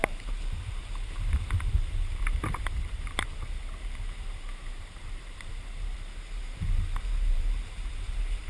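Low, uneven wind rumble on a body-worn camera's microphone as a bungee jumper dangles and swings upside down on the cord, with a few sharp clicks.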